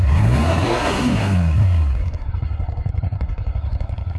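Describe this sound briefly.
Two Suzuki SV650 V-twin motorcycle engines, one with a stock exhaust and one with a modified one, run in turn.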